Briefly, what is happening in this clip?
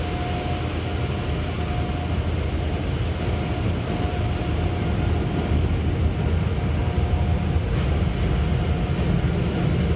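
Automatic car wash machinery heard from inside the car's cabin.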